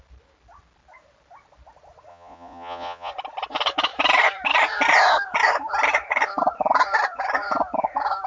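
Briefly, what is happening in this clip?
White-breasted waterhen calling.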